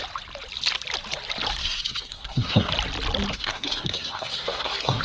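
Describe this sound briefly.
Paddles splashing and dripping in river water as a small boat is paddled along, with occasional sharp knocks among the strokes.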